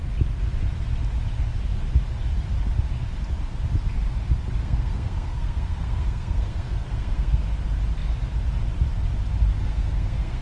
all the mornings of the ... - sept 5 2013 thursday 04:46